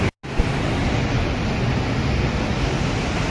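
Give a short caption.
Heavy tropical downpour pouring onto a flooded street, a steady, even hiss of rain.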